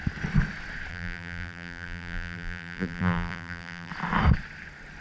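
A few knocks and bumps against a kayak, the loudest about four and a half seconds in, with a steady high drone underneath.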